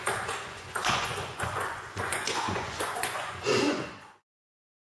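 Table tennis ball struck back and forth by bats, one faced with Nittaku Monophonic pimpled rubber, and bouncing on the table in a quick rally: a string of sharp pinging clicks a few tenths of a second apart, with a short echo after each. The sound cuts off to silence a little over four seconds in.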